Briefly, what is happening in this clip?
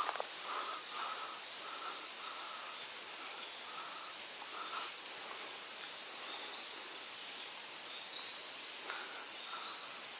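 Steady, high-pitched shrill of summer insects.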